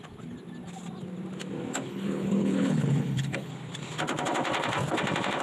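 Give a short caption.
A power tool working the metal sidecar frame, heard in bursts of a fast, even rattle.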